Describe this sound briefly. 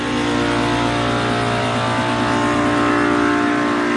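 Multistack modular chiller compressors running with a steady, many-toned hum.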